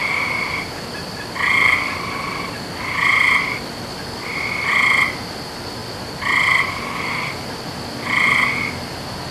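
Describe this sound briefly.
Frogs croaking in chorus.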